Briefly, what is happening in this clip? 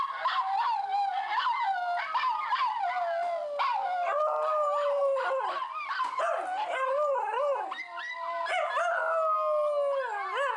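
Miniature schnauzer howling.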